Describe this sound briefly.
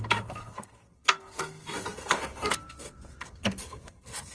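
Bursts of metallic clicking and rattling from a cordless impact on a long socket extension working a catalytic converter flange bolt loose.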